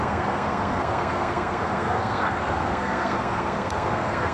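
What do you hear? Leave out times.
Steady outdoor ambience dominated by a low, even rumble of distant road traffic.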